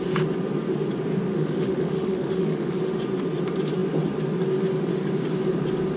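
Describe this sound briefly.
Steady hum inside the cabin of a Seibu 001 series Laview train standing at a platform, from its air conditioning and on-board equipment, holding one constant tone. A few faint low rumbles come and go.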